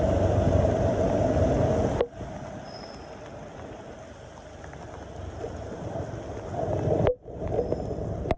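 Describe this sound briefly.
Rainy city traffic noise heard from a moving bike: a steady rush of wind, rain and passing vehicles.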